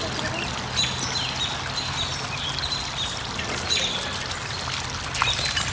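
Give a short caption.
Shallow rocky creek water trickling steadily over stones, with frequent short high chirps repeating throughout.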